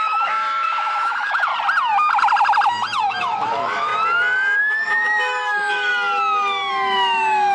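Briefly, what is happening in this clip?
Sirens of passing police and fire vehicles.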